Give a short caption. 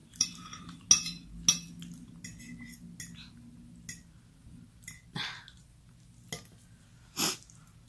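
A person chewing soft food (cheese enchiladas and rice) with wet mouth sounds, mixed with scattered sharp clicks and scrapes of a metal fork against the plate.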